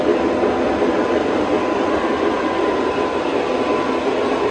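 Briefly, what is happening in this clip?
Three-rail O gauge model trains running on a layout.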